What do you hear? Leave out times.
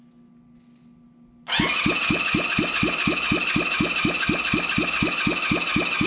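Electric starter cranking a motorcycle engine over for a compression test. The engine turns over without running.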